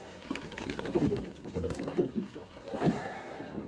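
A freshly caught barracouta flapping in a fibreglass boat hatch and being grabbed with a cloth towel: irregular knocks and cloth rustling.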